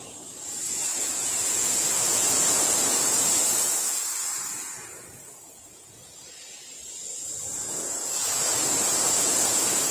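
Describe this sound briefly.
Small sea waves breaking and washing up and back on a gravel beach.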